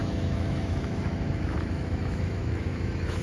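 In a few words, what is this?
diesel engine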